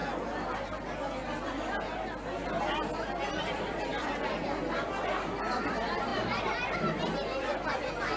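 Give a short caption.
Many people chatting at once in a large hall: a steady hum of overlapping conversation with no single voice standing out.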